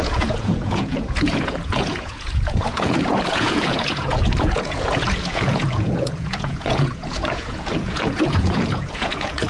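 Wind buffeting the microphone over choppy open water, with waves slapping and knocking against the hull of a small aluminium boat in irregular sharp hits.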